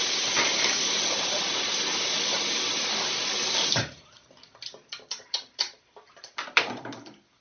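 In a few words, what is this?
faucet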